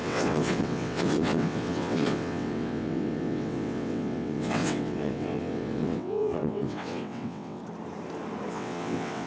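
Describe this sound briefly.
A small boat motor running steadily at idle, with a few scattered knocks and brief voices over it.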